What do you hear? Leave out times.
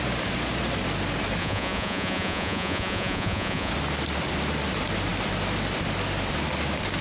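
Bratwursts sizzling steadily as they fry, with a few small pops.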